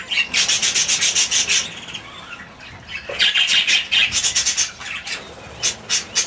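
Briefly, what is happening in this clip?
Budgerigars chattering.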